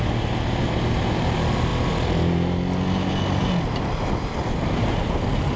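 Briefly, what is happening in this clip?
Motorcycle engine running at low road speed, heard from the rider's seat. Its note rises and falls a few times with the throttle.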